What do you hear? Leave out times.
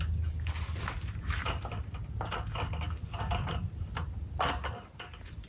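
Light clicks and rattles of a folding metal camp table being set up.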